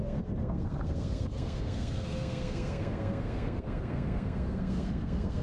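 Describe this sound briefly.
Steady wind rush over a roof-mounted camera microphone, mixed with the running noise of the 1906 'Big Ben' double-decker tram No. 47 moving along its track.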